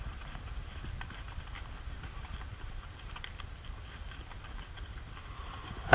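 Horses' hooves clopping irregularly on a rocky, sandy trail, heard from horseback, over a low rumble. Two loud knocks near the end.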